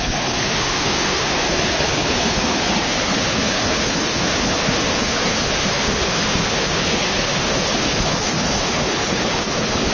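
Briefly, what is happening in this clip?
Steady rushing of a waterfall close by, an even roar of falling water.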